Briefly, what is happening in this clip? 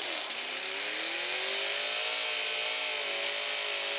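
Two-wheel-drive pulling truck's engine, in a 1950s Chevrolet pickup, running flat out at high revs as it drags the pulling sled.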